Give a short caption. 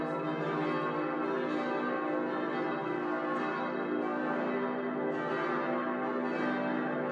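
Several church bells of Giotto's Campanile, the bell tower of Florence Cathedral, ringing together in a loud, continuous peal of overlapping strokes that keeps going without a break.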